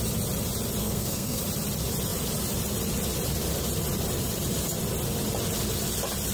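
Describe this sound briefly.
Chopped vegetables frying in a steel pan with a steady sizzling hiss.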